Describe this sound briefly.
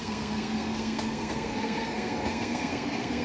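Alexandria Raml electric tram cars running on their rails: steady rumble and clatter with clicks over the rail joints, and a low whine that climbs in pitch in steps.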